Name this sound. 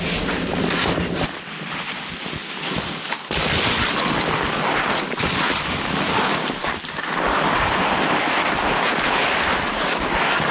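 wind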